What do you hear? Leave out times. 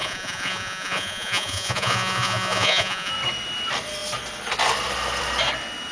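Ultimaker 3D printer at work: its stepper motors whine in short steady tones that keep jumping from one pitch to another as the print head moves, with quick clicks between moves.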